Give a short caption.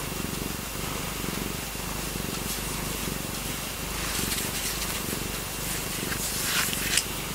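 Domestic cat purring steadily, close to the microphone.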